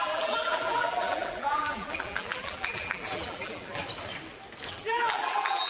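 Handball bouncing on the wooden floor of a sports hall as it is dribbled and passed, amid players' shouts echoing in the hall. The voices get louder again about four and a half seconds in.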